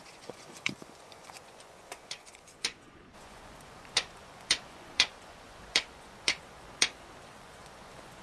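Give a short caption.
Flint and steel fire lighting.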